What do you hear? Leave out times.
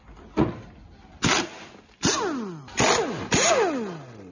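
Hard plastic car dashboard trim being pried loose and handled: irregular clicks, knocks and rattles of plastic panels and a metal pry tool.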